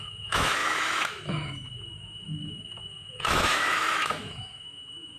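Cordless impact wrench hammering bolts loose on a motorcycle engine's crankcase, in two short bursts about three seconds apart.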